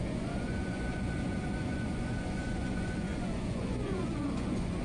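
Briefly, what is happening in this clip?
Steady low rumble inside the cabin of an Airbus A380 taxiing, its engines turning at low power.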